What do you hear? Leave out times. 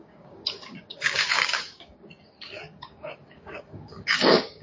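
Close-up eating sounds: steady chewing and small wet lip smacks.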